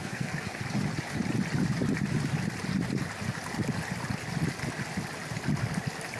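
Water trickling and flowing in a garden koi pond, a steady wash with many small, uneven low splashes.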